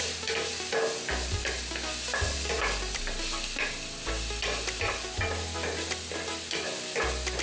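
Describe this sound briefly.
Minced garlic and onion sizzling in hot oil in a nonstick frying pan, with a wooden spatula stirring and scraping the pan in frequent light clicks over the steady sizzle.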